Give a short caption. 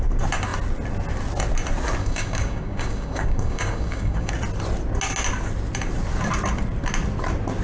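Hands kneading a soft wheat-flour dough in a stainless steel bowl, the metal bowl knocking and scraping irregularly as the dough is pressed and folded.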